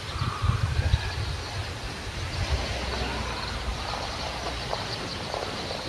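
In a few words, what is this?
ambience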